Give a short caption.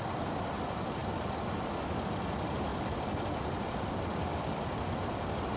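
1997 Nissan Maxima's 3.0-litre V6 engine idling steadily.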